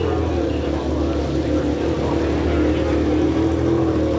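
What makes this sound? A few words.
race car engine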